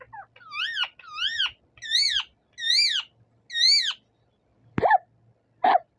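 Caged rose-ringed parakeet calling: a few short chattering notes, then five repeated calls that rise and fall in pitch, about three-quarters of a second apart, followed by two short harsh squawks.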